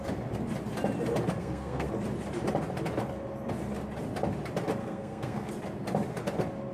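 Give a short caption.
Office photocopier running.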